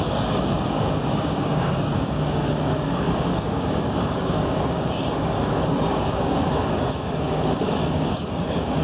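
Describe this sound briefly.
Diesel-electric hybrid city buses running close by, a steady low engine hum.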